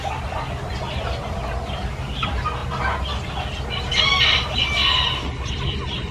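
Golden Sebright bantams clucking and calling, short pitched calls scattered through, with a louder run of calls about three and a half seconds in.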